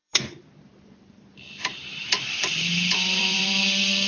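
A desktop 3D printer being switched on: a click, a few light clicks, then its cooling fans start with a steady hiss about one and a half seconds in, joined by a steady low hum about a second later.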